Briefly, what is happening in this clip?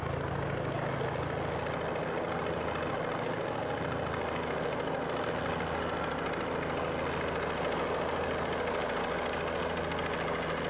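Light two-blade helicopter flying low as it comes in to land, its rotor and engine running steadily.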